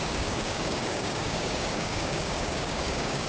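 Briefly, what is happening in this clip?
Waterfall heard from about five or six metres from where it lands: a steady rush of falling, splashing water.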